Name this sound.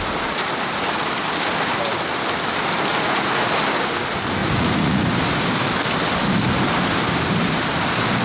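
rain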